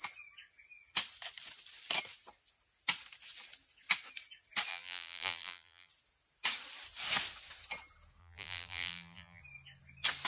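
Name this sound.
pole chisel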